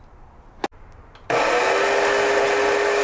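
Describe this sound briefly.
A short beep and a click.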